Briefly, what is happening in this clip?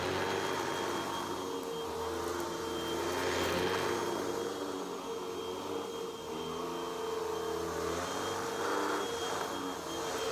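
Upright vacuum cleaner running on carpet: a steady motor whine.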